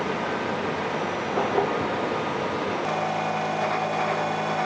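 Steady running noise of heavy machine-shop machinery. About three seconds in it changes abruptly to a steady low machine hum.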